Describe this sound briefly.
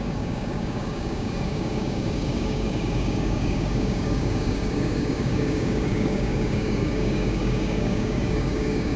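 Taiwan Railways Class E1000 push-pull electric express train starting away from a station at walking pace, its running noise growing gradually louder as it gathers speed.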